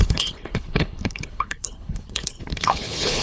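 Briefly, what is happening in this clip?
Pills and plastic-and-foil blister packs being pressed and crushed, giving a run of sharp, irregular crackles and crunches.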